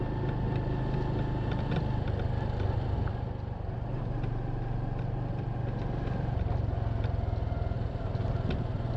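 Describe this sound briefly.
Motorcycle engine running steadily as the bike rides along, a low, even engine hum heard from on the bike with road noise mixed in.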